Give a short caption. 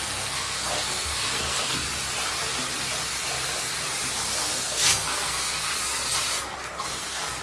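Handheld shower head spraying water over a wet Maine Coon cat in a bathtub: a steady hiss of running water.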